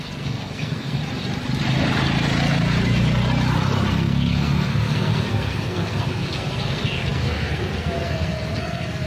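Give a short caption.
Water swirling down a toilet bowl's drain in a vortex.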